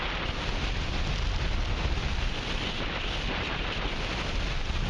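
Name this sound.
wind noise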